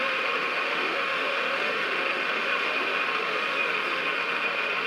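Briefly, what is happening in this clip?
Radio-controlled scale construction machines running: a steady engine-like drone carrying a constant high motor whine.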